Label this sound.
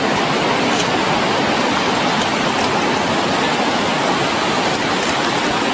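surf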